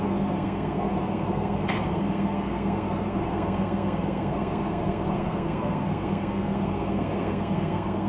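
Steady low mechanical hum of room background noise, with one faint click about one and a half seconds in.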